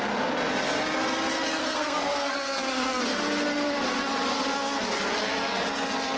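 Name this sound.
race cars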